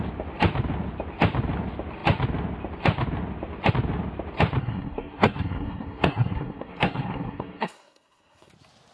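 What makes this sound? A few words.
shotgun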